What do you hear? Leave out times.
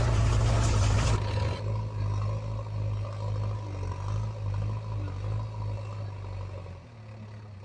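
A vehicle engine idling with a steady low hum.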